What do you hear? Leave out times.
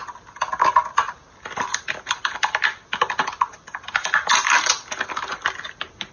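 Hands opening a Kinder Joy plastic toy capsule and its wrapping.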